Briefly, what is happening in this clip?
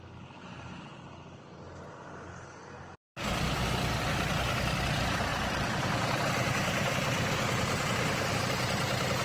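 An engine running steadily at an even speed.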